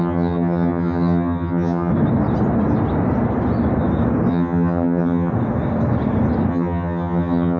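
Steady outdoor background rumble, with faint high bird chirps now and then.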